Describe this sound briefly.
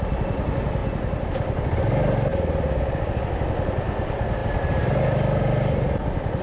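Royal Enfield Meteor 350's single-cylinder engine running under way.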